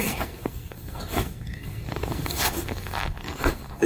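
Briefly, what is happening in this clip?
Joint cracking from the upper back during a side-lying manipulation: a few short sharp clicks and pops.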